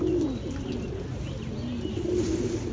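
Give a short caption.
Many pigeons cooing over one another, low calls repeating all the way through.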